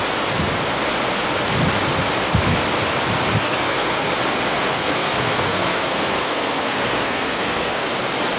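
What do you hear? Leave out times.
Steady rushing of storm wind and heavy rain, with gusts now and then buffeting the microphone in low thumps.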